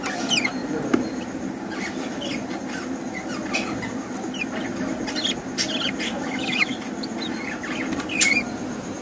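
Young budgerigars chirping: short, high, falling chirps at irregular moments, the loudest about eight seconds in, over a steady low hum.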